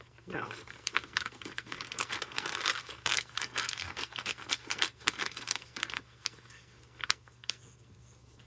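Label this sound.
plastic bag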